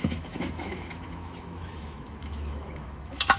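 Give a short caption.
A metal shovel knocking and scraping charcoal embers out of a clay tandoor.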